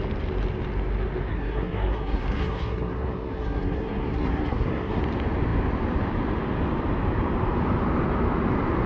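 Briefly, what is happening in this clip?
Riding noise from an Inokim Quick 4 electric scooter at about 20 km/h: steady wind buffeting on the handlebar-mounted camera and tyre rumble on the pavement.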